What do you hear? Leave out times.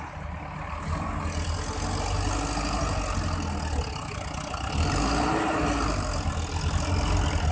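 Sonalika DI 750 III tractor's diesel engine working under load close by as its rear blade digs into sand.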